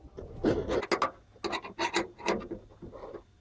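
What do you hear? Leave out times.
Socket wrench and extension scraping and clinking against the generator's sheet-metal housing while the fan-shroud bolts are worked loose.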